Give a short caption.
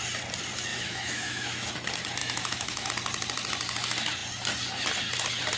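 Battery-powered toy trains running on plastic track: a steady motor whir.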